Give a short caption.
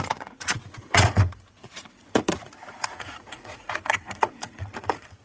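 Clear plastic packaging case of a boxed model locomotive being slid out of its cardboard box and handled: irregular plastic clicks, crackles and scrapes.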